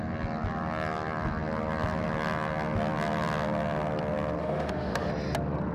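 Piston-engine propeller airplanes flying low past, their engines humming steadily with many overtones.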